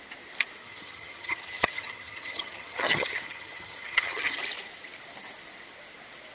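Water lapping against a small boat's hull, with scattered knocks and ticks. There is a louder rustling splash about three seconds in and a sharp tick just after four seconds, followed by a brief run of small clicks.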